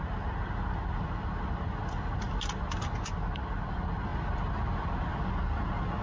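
Steady low rumble of a pickup truck's idling engine, heard from inside the cab, with a few light clicks about two to three seconds in.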